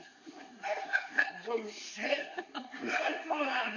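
People chuckling and laughing, mixed with bits of talk.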